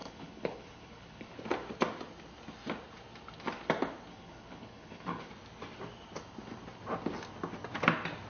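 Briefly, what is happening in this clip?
Irregular clicks, light knocks and rustling of hands feeding a window-switch wiring plug and its cable through the inner panel of a Tesla Model 3 door.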